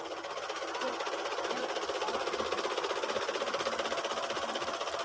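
Belarus farm tractor's diesel engine running close by with a fast, even clatter, growing a little louder about a second in.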